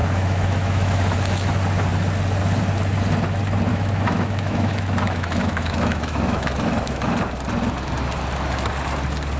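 Railway rotary snowplow running: its motor and spinning rotor give a steady low drone while the snow and ice chunks it throws make a dense crackling hiss. The drone drops lower about two-thirds of the way through.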